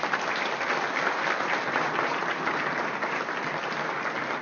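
Audience applauding: many people clapping steadily at the end of a speech.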